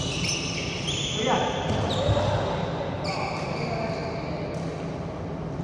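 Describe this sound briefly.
Badminton rallies: irregular sharp cracks of rackets hitting the shuttlecock.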